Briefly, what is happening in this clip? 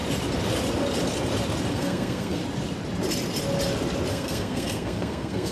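A long rake of empty container flat wagons rolling past behind a Class 66 diesel locomotive, their wheels clattering over the rail joints, with an occasional faint wheel squeal.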